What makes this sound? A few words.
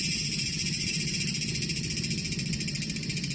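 cicada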